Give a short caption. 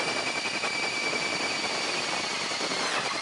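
The flying saw's steel cutoff disc on a door-frame roll forming machine cutting through the steel profile: a loud grinding with a steady high whine and a fast rattle.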